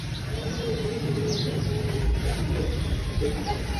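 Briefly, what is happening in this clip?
Birds chirping outdoors.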